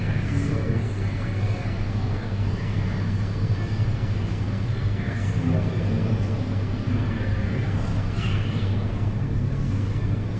Freeport, Birżebbuġa, Malta - Freeport administration cantina
Freeport administration building, cantina
(SD702, DPA4060)